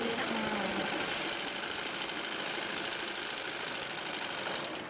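Black domestic sewing machine running, stitching a seam through cotton fabric with a steady rapid clatter of needle and mechanism; it stops about five seconds in.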